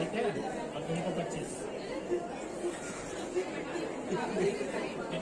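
Crowd chatter: many people talking at once, overlapping and indistinct, at a steady level.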